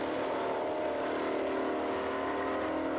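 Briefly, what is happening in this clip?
Two V8 muscle cars launching off the drag strip start line and accelerating hard at full throttle, engine pitch climbing and dropping back at each gear shift.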